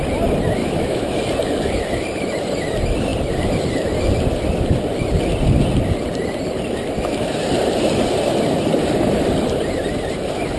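Steady wind and surf noise: waves washing against jetty rocks with wind rumbling on the microphone, a couple of louder bumps around four and a half to five and a half seconds in.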